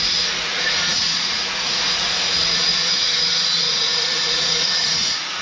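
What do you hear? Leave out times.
Angle grinder running steadily against a mandrel-bent metal exhaust tube, cutting and grinding the pipe.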